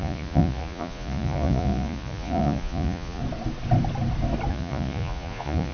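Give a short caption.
Underwater ambience picked up by a camera in a waterproof housing on the seabed: a continuous muffled low rumble of moving water, with many small irregular clicks and knocks throughout.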